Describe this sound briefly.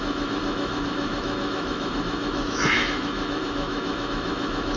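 A steady machine hum: a quieter background drone.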